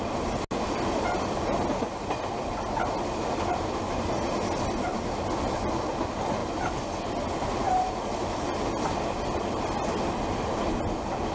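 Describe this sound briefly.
Train running along the track: a steady, loud rumble of wheels on rail, coupled close behind steam locomotive Ab 608's tender.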